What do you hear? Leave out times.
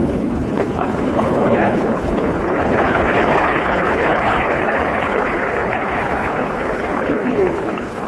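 Tennis crowd applauding.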